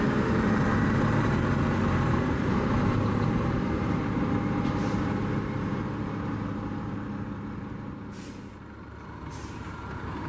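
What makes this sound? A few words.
bus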